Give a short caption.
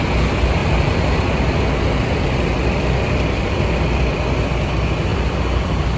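City street traffic: cars, vans and trucks rumbling past a signalled intersection.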